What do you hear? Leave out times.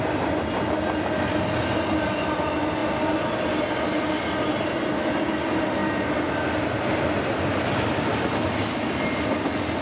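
Loaded double-stack intermodal well cars rolling past, steel wheels on rail making a loud, steady rumble with a constant hum. Brief high-pitched wheel squeals come and go throughout.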